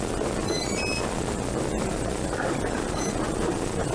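Steady loud hiss with faint handling sounds as a battery and its wire leads are fitted by hand onto a quadcopter frame.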